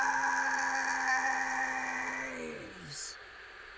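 A man's singing voice holds one long, steady note that drops in pitch and fades out about two and a half to three seconds in, followed by a short breath.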